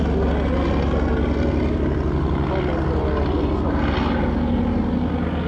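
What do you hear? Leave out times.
Fokker D.VII biplane's piston engine and propeller droning overhead, its pitch rising and falling as it manoeuvres.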